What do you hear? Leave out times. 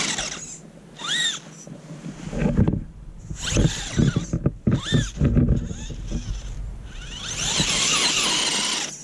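Axial UTB18 Capra mini RC crawler's electric motor and drivetrain whining in short bursts of throttle, the pitch rising and falling with each burst as the tyres dig into deep snow.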